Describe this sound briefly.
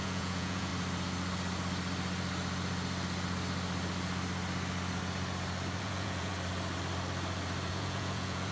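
2000 Ingersoll-Rand HR2 900 CFM / 350 PSI portable air compressor running on a test run: its diesel engine gives a steady low drone over a broad rushing noise of the cooling fan and air.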